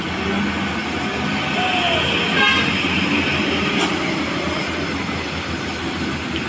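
Cars and trucks running at low speed in slow traffic, a steady low engine rumble, with one short horn toot about two and a half seconds in.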